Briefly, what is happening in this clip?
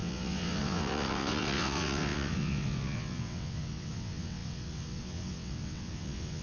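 A motor vehicle passing by.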